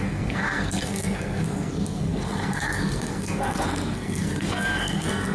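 Close-up wet chewing and lip-smacking from eating soft vegetable khichuri, with irregular small clicks, and fingers working the rice and lentils on a steel plate.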